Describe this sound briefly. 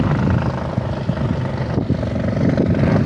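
Volkswagen hatchback rally car driven hard on a dirt stage.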